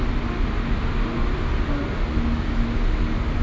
Taoyuan HSR Station, Zhongli District, Taoyuan City - at the station platform
At the station platform, MRT train passing by
Binaural recordings, Sony PCM D100+ Soundman OKM II
Zhongli District, 高鐵北路一段, 28 February 2018